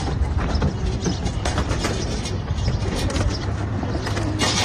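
Racing pigeons cooing around the loft.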